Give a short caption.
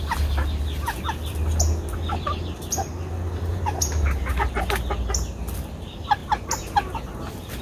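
A flock of young gamefowl clucking and chirping softly while pecking at feed in a dish, with many short sharp pecking ticks.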